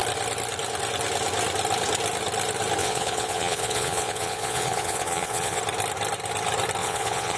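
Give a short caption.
Cessna 210 Centurion's six-cylinder piston engine idling while the plane taxis, heard from inside the cabin as a steady drone.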